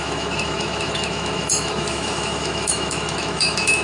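A paintbrush clinking against a glass water jar: about half a dozen light clinks, the loudest near the middle, over a steady hum and faint whine from a space heater.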